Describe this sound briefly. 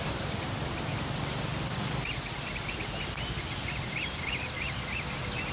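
Many small birds chirping over a steady low outdoor rumble.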